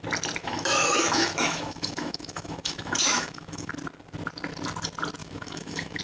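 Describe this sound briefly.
A metal ladle stirring a thick, wet chickpea curry in a steel kadai.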